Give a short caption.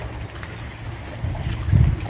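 Wind buffeting the microphone in uneven gusts, with small waves lapping on choppy lake water.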